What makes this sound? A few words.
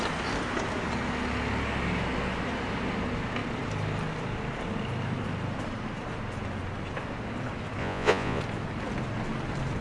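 street traffic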